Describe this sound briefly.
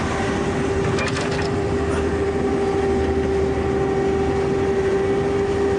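Somero 22EZ laser screed running steadily as it strikes off fresh concrete.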